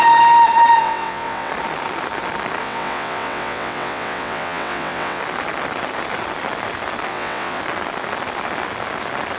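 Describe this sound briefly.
Steady rain falling on an umbrella over the microphone.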